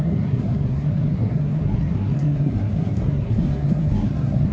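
Steady low drone inside a Scania CK230UB OmniLink city bus under way: the rear-mounted diesel engine and ZF 5HP504C automatic gearbox running, largely masked by the bus's air conditioning.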